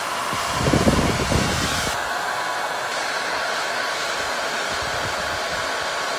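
Handheld hair dryer running on high, a steady rush of air with a faint motor whine. About half a second in there is a brief low rumble lasting about a second and a half as the dryer is moved, after which the hiss sounds duller.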